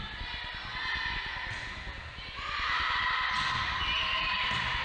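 Players and spectators shouting and calling out in a gymnasium hall during a volleyball rally, the voices swelling louder about halfway through, with a few sharp hits of the ball.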